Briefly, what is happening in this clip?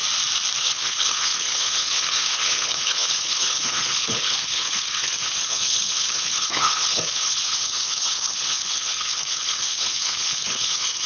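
Chicken pieces sizzling on a hot ridged grill pan.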